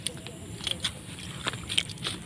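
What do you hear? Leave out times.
Eating by hand: scattered light clicks and small smacks as stir-fried snail meat is picked from a banana leaf with the fingers and chewed.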